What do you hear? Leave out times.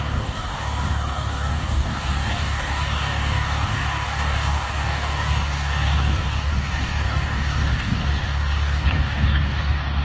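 The 2009 Toyota FJ Cruiser's 4.0-litre V6 idling steadily, with a constant low hum.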